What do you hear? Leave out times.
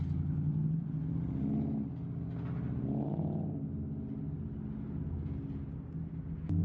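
Ford Crown Victoria Police Interceptor's 4.6-litre single-overhead-cam V8 running as the car drives along the street.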